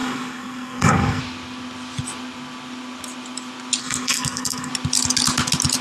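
Computer keyboard and clicks: one sharp click about half a second in, a quiet stretch, then a quick run of keystrokes for the last two and a half seconds as a search term is typed.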